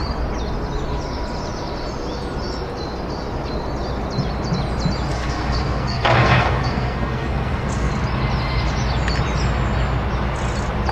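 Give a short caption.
Outdoor ambience: a steady low rumble with many faint high chirps throughout, and three short louder knocks.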